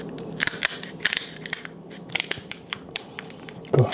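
Cooked crab shell cracking and crunching as seafood scissors cut into it: a quick run of sharp cracks in clusters, starting about half a second in and lasting about three seconds.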